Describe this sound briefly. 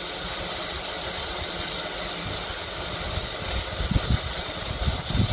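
Steady hiss at the smokestack of a 1916 Case 80 HP steam traction engine with its fire freshly lit, broken by low rumbles of wind on the microphone.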